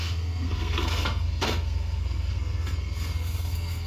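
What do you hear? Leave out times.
A spoon clinking and scraping on plates and bowls as rice is served.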